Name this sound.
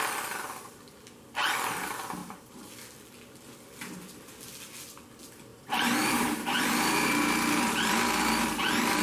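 electric fillet knife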